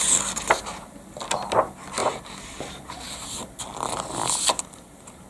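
Paper rustling as hands handle a paperback picture book and turn a page: a string of short rustles and soft clicks.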